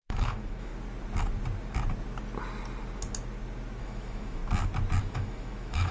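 Scattered light clicks from computer use at a desk, about six in all, over a steady low electrical hum. The sound cuts in suddenly out of dead silence just after the start.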